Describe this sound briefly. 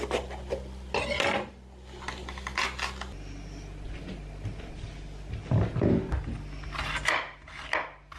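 Chef's knife slicing zucchini and red bell pepper on a bamboo cutting board.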